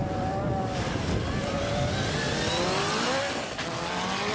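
Ford RS200 Pikes Peak rallycross car's turbocharged four-cylinder engine accelerating hard. The revs climb, drop sharply at a gear change a little past halfway, then climb again.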